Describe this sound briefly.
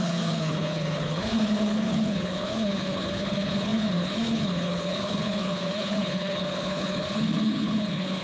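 FPV freestyle quadcopter's four brushless motors (T-Motor F40 Pro4 1950kv on 6S, 5-inch Gemfan Hurricane props) whining, heard close from the onboard camera, the pitch stepping up and down with the throttle over a rush of prop wash and air.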